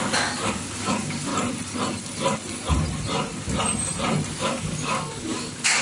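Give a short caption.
High-speed disposable cutlery packaging machine running, wrapping plastic forks one by one in film.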